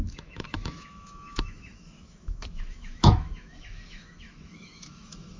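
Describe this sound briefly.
Scattered knife cuts and knocks as dasheen leaf stems are trimmed.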